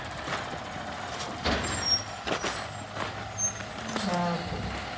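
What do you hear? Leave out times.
Automated side-loading garbage truck working at the curb.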